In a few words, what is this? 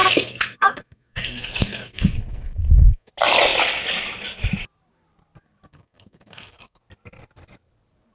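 toy car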